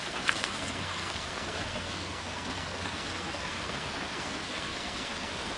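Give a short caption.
Steady rushing water, an even, unbroken flow.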